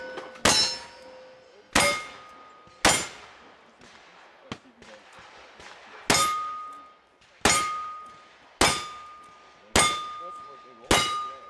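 Revolver shots, each with a steel target ringing as it is hit: four shots, a pause of about three seconds, then five more, every shot followed by a clear ring that dies away.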